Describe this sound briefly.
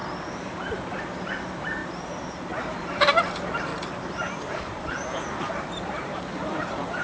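A dog barking.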